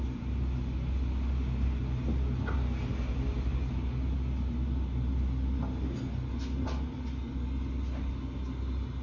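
Steady low machine hum of workshop machinery, with a few sharp knocks and clicks as a large tractor tire is handled and lifted from its metal clamping frame, the loudest pair a little before six and a half seconds in.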